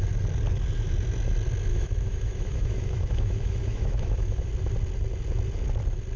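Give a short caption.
Steady rumble of a radio-controlled car's tyres and chassis running over asphalt, heard through a camera mounted on the car itself.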